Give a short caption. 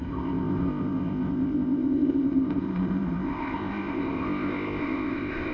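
Race car engine heard loud from inside its stripped, roll-caged cockpit, running hard on track. The revs climb and drop again several times as the car is driven around the circuit.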